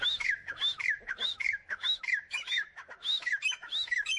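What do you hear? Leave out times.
A caged teetar (francolin) calling loudly over and over.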